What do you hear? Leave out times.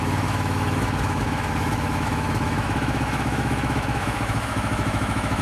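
Predator 212cc single-cylinder four-stroke engine running steadily.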